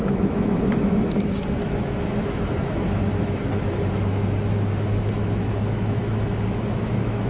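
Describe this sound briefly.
Jet airliner cabin noise while taxiing: the engines' steady hum and rumble heard from inside the cabin.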